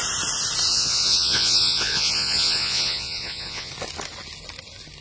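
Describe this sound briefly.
Meat sizzling on a hot stone slab set over wood embers.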